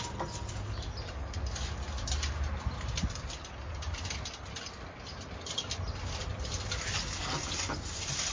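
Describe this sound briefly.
Hands handling a large roasted beef leg as olive oil is poured over it and rubbed in: many small scattered clicks and wet rustles over a low rumble.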